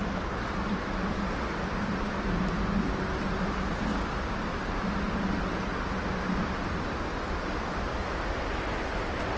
dry grass, broken trees, high stems, it seems there were high waters here recently
Malečnik, Slovenia, March 2015